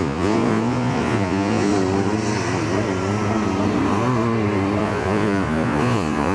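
Motocross sidecar outfits' engines running hard as they race over the dirt track, the revs rising and falling again and again as the throttle opens and closes.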